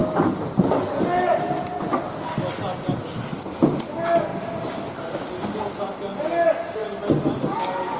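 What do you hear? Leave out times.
Indistinct voices of spectators and players calling out, echoing in an indoor ice rink, with scattered clacks of sticks and puck on the ice.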